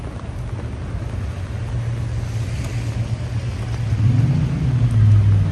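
A road vehicle's engine rumbling close by in street traffic, growing louder about halfway through, over a steady hiss of rain and wet street noise.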